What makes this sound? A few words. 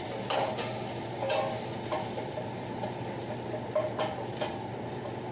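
stirring pot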